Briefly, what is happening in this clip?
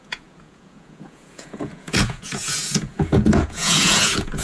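Creative Memories 12-inch paper trimmer cutting a sheet of patterned paper.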